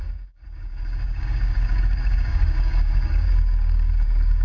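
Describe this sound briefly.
Motorcycle engine rumble and wind rush heard from a camera on a moving motorcycle, steady and loud. It breaks off abruptly for a moment several times.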